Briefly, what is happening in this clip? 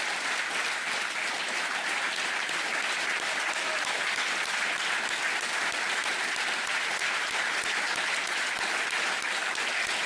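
Sustained audience applause at the close of a speech.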